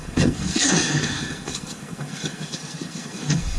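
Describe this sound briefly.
Hands unplugging the fuel pump and sender unit wiring connectors under a Honda Civic's fuel tank access plate: scattered sharp clicks and knocks with low handling noise between them.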